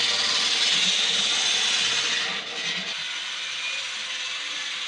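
Workshop power tools running: a steady mechanical whirring and rasping as bamboo tubes are machined on a small electric lathe. About two and a half seconds in it drops to a quieter, steady background hum.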